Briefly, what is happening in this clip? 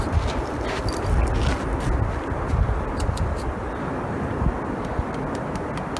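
Steady rushing noise of a distant waterfall, with the low, uneven rumble of wind on the microphone.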